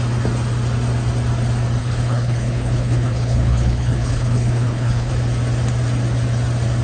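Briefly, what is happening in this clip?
Steady low machine hum with an even rushing noise over it, unchanging throughout.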